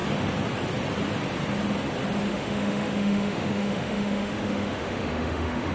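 Steady roar of city traffic, with a low engine hum that comes in about one and a half seconds in and fades a few seconds later.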